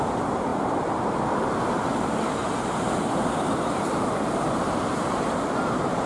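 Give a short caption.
City road traffic.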